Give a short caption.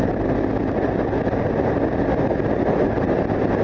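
Yamaha TW 125's single-cylinder four-stroke engine running at a steady cruising speed through an Akrapovic exhaust, with wind rushing over the microphone.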